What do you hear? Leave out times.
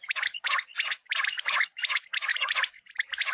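Common quail calling.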